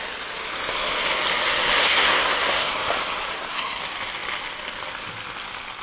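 Blended green chilli, onion and garlic paste sizzling in hot oil in a wok, loudest about one and a half seconds in, then gradually dying down.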